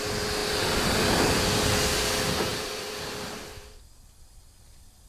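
Electric pressure washer running and spraying water onto a car: a steady hiss of spray with the motor's whine under it. The spray and motor stop about three and a half seconds in, then start again with a sudden burst near the end.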